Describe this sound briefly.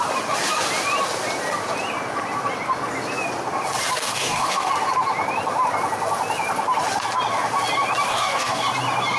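Cururu toads calling: a long, loud, pulsing low trill from two overlapping toads.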